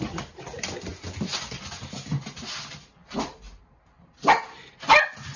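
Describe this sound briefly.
Miniature schnauzer barking excitedly in a homecoming greeting.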